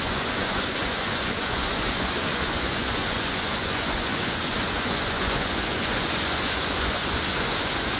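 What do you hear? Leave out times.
Steady rush of airflow and propeller noise from a Skywalker X-8 electric pusher flying wing in cruise, picked up by the camera on board. It is an even, unbroken roar with no clear motor tone standing out.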